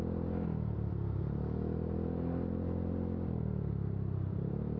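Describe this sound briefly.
Motorcycle engine running under the rider.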